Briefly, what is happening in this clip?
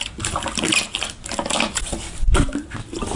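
Hands squeezing, poking and stretching a thick white slime.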